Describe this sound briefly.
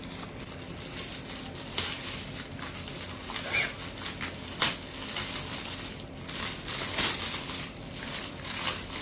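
Metallic foil gift wrap and a brown paper mailer bag crinkling and rustling as a present is unwrapped by hand, with a couple of sharper crackles along the way.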